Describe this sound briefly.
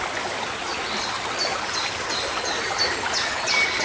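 Steady rush of a shallow forest stream flowing over stones, with birdsong over it.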